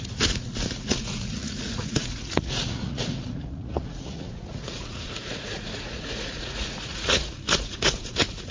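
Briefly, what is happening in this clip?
Pocket knife cutting through handfuls of dry, dead flax lily leaves: clusters of crisp snaps and crackles, three bursts spread across the stretch, with dry leaves rustling and a steady low rumble underneath.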